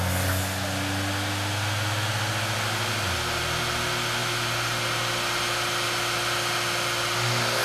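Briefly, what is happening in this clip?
2018 VW Polo GTI's 2.0 TSI turbocharged four-cylinder engine running on a chassis dynamometer: two quick throttle blips.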